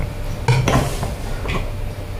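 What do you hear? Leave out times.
A paintbrush swirled in a glass jar of rinse water.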